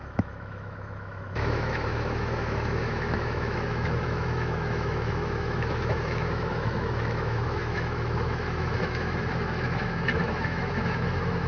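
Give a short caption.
Kubota M6040SU tractor's four-cylinder diesel engine running steadily under load while pulling a disc plough through the soil.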